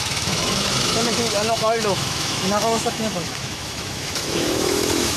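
Motor scooter engine running at low revs, a steady low rumble, with a person's voice sounding over it twice.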